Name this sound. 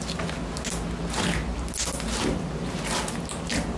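slime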